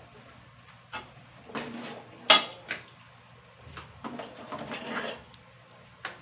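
Spatula scraping and knocking against a large wok while stirring and tossing noodles: a run of irregular clanks and short scrapes, the sharpest about two and a half seconds in.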